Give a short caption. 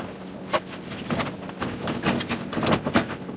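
Irregular knocks, taps and clatters of a corrugated metal ceiling panel being jiggled up into place on a drywall lift, with the aluminium stepladder clanking now and then, over a steady low hum.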